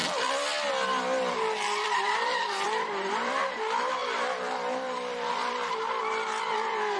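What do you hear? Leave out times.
Ferrari 458 V8 in a Toyota GT86 drift car, revving up and down high in its range as the car slides sideways.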